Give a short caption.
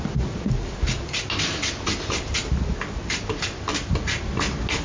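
Kitchen knife peeling cucumbers by hand, a run of short scraping strokes as the blade strips the skin.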